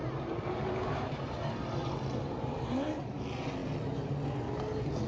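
A pack of stock cars running together on a short oval track. The engines make a steady, loud drone, with pitch rising and falling as cars go by.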